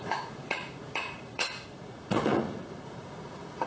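Four quick blows of a rubber mallet on a mower deck spindle assembly, about two a second, as a part is driven into place. They are followed by a heavier double clunk and one light click near the end.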